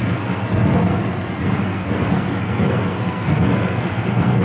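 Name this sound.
cat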